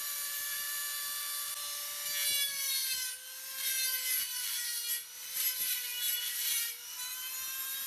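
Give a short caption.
Handheld die grinder running at high speed with a steady high whine. Its pitch dips several times as it is pressed into the steel wheel hub, with a scraping grinding noise over it.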